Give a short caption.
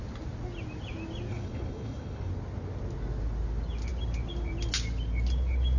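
A few sharp snaps of wood from a wood fire being made up, over small birds chirping.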